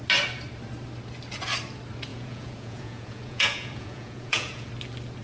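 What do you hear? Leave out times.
Metal tongs clinking against a nonstick skillet as grilled chicken breasts are moved into the sauce. There are several separate sharp clinks.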